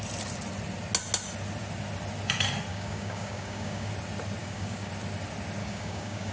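Steel saucepan and cooking utensils knocking and clinking a few times as butter beans are added to a simmering tomato stew and stirred in with a wooden spoon, over a steady low hum.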